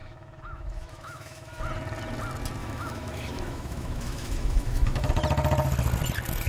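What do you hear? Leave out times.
Rural outdoor ambience.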